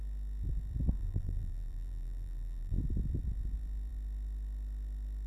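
Steady electrical mains hum with a stack of overtones, broken twice by short clusters of low, dull knocks: about half a second in and again about two and a half seconds in.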